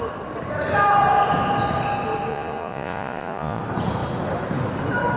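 Floorball play in an echoing sports hall: players calling out and shoes squeaking on the court floor, with knocks from sticks and ball.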